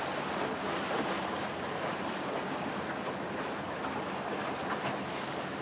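Steady wash of water and wind buffeting the microphone aboard a small motor boat.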